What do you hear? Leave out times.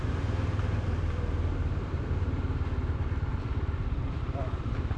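Bajaj Dominar 400's single-cylinder engine running steadily while the motorcycle is ridden.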